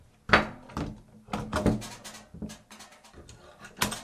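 An AR-15-style rifle being laid into a steel gun rack and pressed down into its gun lock: a string of knocks and clunks of the rifle against the metal rack. The loudest comes about half a second in and another near the end.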